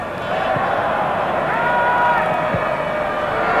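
Football stadium crowd noise: a steady hubbub, with a few voices calling out above it in the middle stretch.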